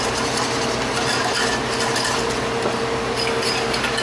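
A few faint taps of a whisk stirring sauce in a small metal pot, over a faint steady hum.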